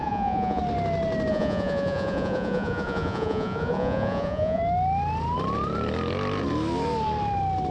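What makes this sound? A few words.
siren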